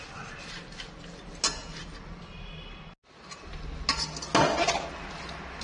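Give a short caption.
Wooden chopsticks knocking against a stainless steel mixing bowl as salad is scooped out: a few sharp clinks.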